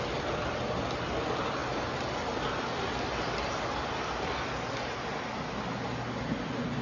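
Standard gauge tinplate model train running steadily on metal track: a continuous rolling rattle of metal wheels over the rails with a steady low hum.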